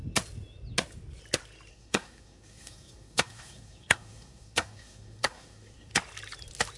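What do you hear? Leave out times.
A pile of freshly cut leafy green plants being pounded against stream-bed rocks with a wooden stick and a hand-held stone.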